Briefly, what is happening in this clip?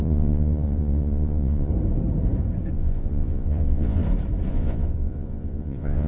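A car driving at road speed, heard from inside: a steady low drone of engine and tyres on the road.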